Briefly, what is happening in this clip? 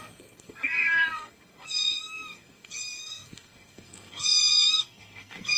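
Recorded cat meows playing from a tablet's speaker: about eight separate meows, the first few lower with bending pitch, the later ones higher and flatter.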